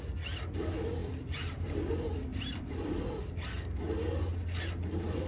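A square file being stroked by hand across a chainsaw chain's cutters, six rasping strokes about a second apart, over a steady low hum.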